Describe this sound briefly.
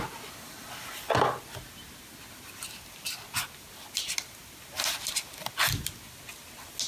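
Cardboard gift box and its packaging handled with cloth-gloved hands.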